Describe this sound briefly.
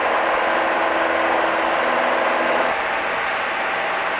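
Light training aircraft's engine and propeller at takeoff power, heard from inside the cockpit during the takeoff roll and lift-off: a steady, loud drone with rushing noise.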